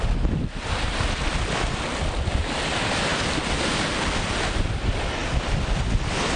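Strong wind buffeting the microphone, over the hiss of surf breaking and washing on a sandy beach, the surf swelling through the middle.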